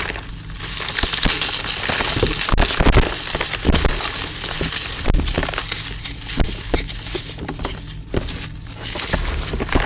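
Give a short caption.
Dry floral foam blocks with a chalky purple coating being squeezed and crushed by hand, a crisp crunching and crackling. A couple of sharp snaps come first.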